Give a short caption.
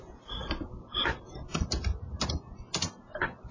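Typing on a computer keyboard: a dozen or so sharp, irregularly spaced key clicks, as a web address is entered.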